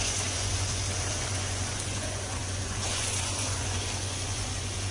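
Hot moong dal halwa sizzling faintly in ghee in the kadhai with the gas just switched off, as a ladle scoops it out. The ladle scrapes the pan more loudly about two and a half seconds in, over a steady low hum.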